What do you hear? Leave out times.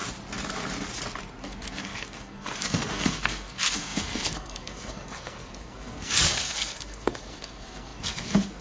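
Cardboard shoebox and its packing being handled: the lid lifted off, irregular rustling and crinkling, with scrapes and sharp knocks as the sneakers are taken out.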